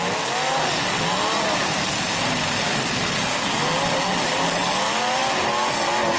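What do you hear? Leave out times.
Demolition derby cars' engines running loudly and continuously, with drivers repeatedly revving up and down.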